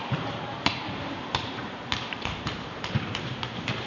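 Irregular sharp taps and thuds, about three a second, over a steady background hum in a large indoor sports hall, from running feet and balls striking the floor.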